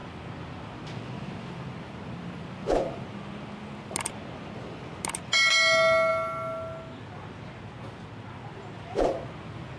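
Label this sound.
metal ring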